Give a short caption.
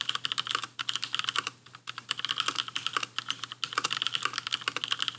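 Typing on a DIY 96-key mechanical keyboard with Kailh Pro Burgundy linear switches and PBT keycaps: a fast clatter of keystrokes in runs, broken by short pauses. The stabilised keys sound poor, which the builder blames on the stabilisers.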